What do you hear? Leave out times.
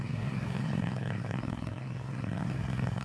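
Simplicity zero-turn mower's engine idling.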